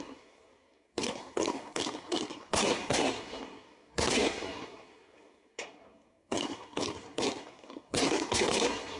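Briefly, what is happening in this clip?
A consumer firework cake of 25 colored peony shells with a crackle willow finale is firing: about twenty sharp bangs, each with a short echoing tail, come in irregular clusters of two or three with brief gaps between.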